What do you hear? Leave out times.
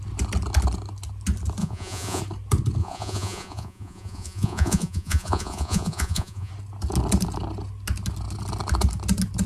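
Fingers typing on a computer keyboard, a quick irregular patter of key clicks, over a domestic cat's steady low purr that swells at regular intervals.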